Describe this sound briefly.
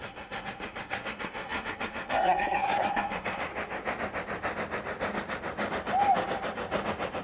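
Steam locomotive hauling a train towards the listener, its exhaust beats growing steadily louder as it approaches.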